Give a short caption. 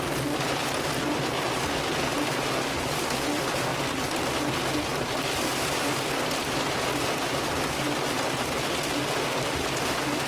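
Heavy rain pouring steadily on a car's windscreen and roof, heard from inside the car as a dense, even hiss.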